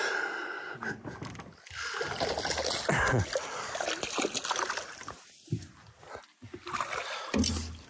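Water splashing irregularly beside a boat as a hooked fish is played at the surface and netted, the loudest splash about two and a half seconds in.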